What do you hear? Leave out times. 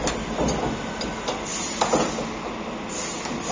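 Heavy steel chain and a steel pulling clamp clanking and rattling as they are handled and fitted to a truck cab's door pillar.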